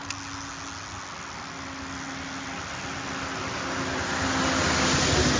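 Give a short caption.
A motor vehicle going past.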